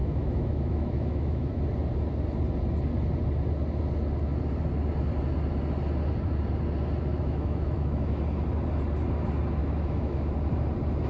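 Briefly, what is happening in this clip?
Steady low rumble of road and engine noise heard inside a car moving at highway speed, even throughout.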